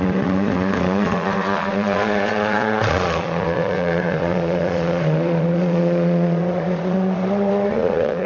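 Race car engines at full throttle on a circuit, the revs climbing steadily as the cars accelerate. The sound breaks off abruptly about two and a half seconds in and another car's engine takes over, pulling up through its revs with a gear change near the end.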